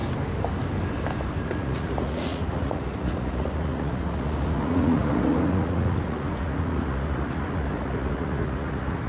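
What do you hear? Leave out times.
Steady outdoor background noise of road traffic, with faint murmuring voices.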